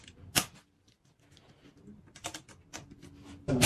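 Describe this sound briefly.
Light, irregular metallic clicks and taps of rocker arms and other valve-train parts being handled and set in place on an aluminium cylinder head.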